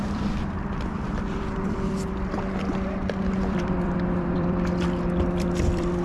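Steady engine drone over wind on the microphone; its pitch steps down slightly twice, about one and a half and three and a half seconds in, and it cuts off sharply near the end.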